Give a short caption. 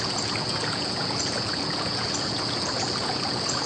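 Steady low hiss of background noise with a faint constant high-pitched whine and a light hum underneath; no tool or impact sounds.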